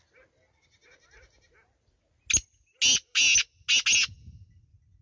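A male black francolin gives its loud, harsh call: five rasping notes in quick succession, starting about two and a half seconds in and lasting just under two seconds.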